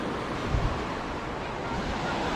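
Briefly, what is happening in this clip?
Sea waves washing ashore in steady surf, mixed with gusty wind buffeting the microphone.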